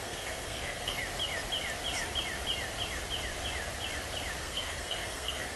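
A songbird singing faintly: a long, even series of repeated two-part notes, each a high note dropping into a lower slurred one, about three a second, stopping near the end.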